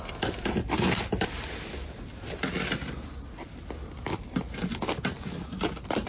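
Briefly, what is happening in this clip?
Kitchen scissors snipping through a crisp, baked pizza crust: a series of short crunchy cuts in several groups, with pauses between them.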